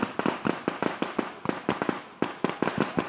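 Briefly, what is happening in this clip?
Rapid, irregular small-arms fire from several rifles at once, the shots overlapping in a steady exchange of fire.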